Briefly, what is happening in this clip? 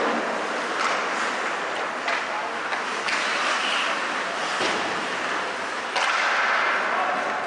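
Ice hockey play: skate blades scraping and carving the ice, with several sharp clacks of sticks and puck, and players' voices.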